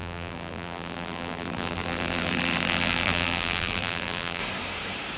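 Street traffic at a tram stop: a steady low hum, with the engine and tyre noise of a passing road vehicle swelling about two seconds in and fading away again about four seconds in.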